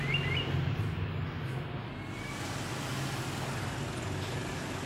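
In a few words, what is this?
bird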